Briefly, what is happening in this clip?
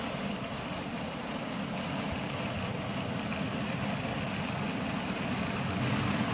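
A model steam locomotive hauling a long rake of hopper wagons running along model railway track: a steady running noise.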